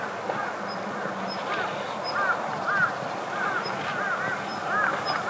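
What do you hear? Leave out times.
Many birds calling over one another: repeated short arching calls.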